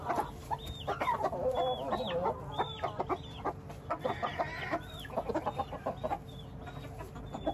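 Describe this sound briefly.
Chickens clucking and calling while feeding.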